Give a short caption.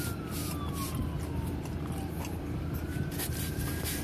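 An emergency vehicle's siren in a slow wail.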